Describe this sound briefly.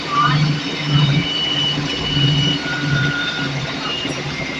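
Inside a Scania L94UB single-deck bus under way: the rear-mounted diesel engine runs steadily.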